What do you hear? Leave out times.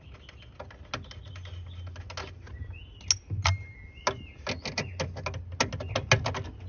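Hand tools and metal parts clicking and clinking in irregular knocks while a car's power antenna assembly is unbolted.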